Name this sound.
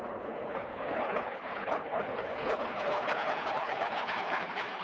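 jet engine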